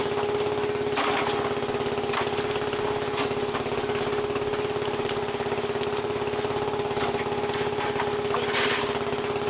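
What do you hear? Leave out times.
Small fishing boat's engine running steadily, with scattered sharp knocks and clatter as crab pots are handled on deck.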